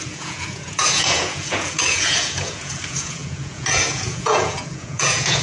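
A steel spatula stirring and turning flattened rice (poha) with onions in a metal kadhai. It makes several separate scraping, rustling strokes against the pan, about one every second, over a faint sizzle of oil. The poha is being kept moving as it roasts so the bottom does not burn.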